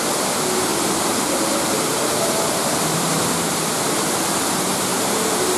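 Steady rush of water from Fukuroda Falls, a large waterfall pouring in several tiers over rock.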